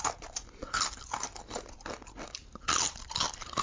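Close-miked bites and chewing on a spicy curried chicken leg piece: a run of sharp, crunchy bites with wet chewing between them, the loudest at the start and again about three seconds in.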